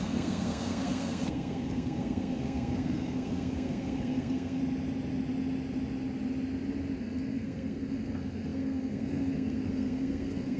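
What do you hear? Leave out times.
A Hyundai Robex hydraulic excavator's diesel engine runs steadily close by.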